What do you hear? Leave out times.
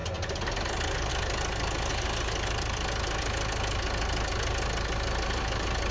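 Massey Ferguson 50E backhoe's Perkins diesel engine running just after a cold start.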